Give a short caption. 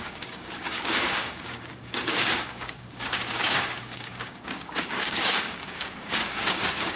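A newspaper crinkling and rustling in sharp crackles as a golden retriever grabs at it with its mouth.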